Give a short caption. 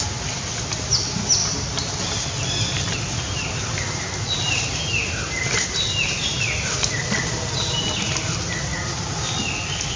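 Birds chirping.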